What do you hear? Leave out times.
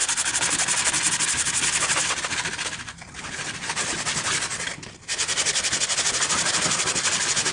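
Hand-sanding a wooden lantern piece caked with old candle wax and soot: a scratchy rasp of sandpaper in long runs of quick back-and-forth strokes, broken by brief pauses.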